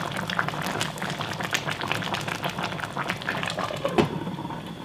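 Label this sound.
boiling liquid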